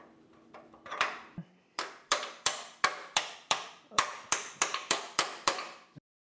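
Hammer striking a steel mounting plate to seat it on a Jeep frame: a run of about a dozen sharp metallic blows, roughly three a second, each ringing briefly. The blows cut off abruptly near the end.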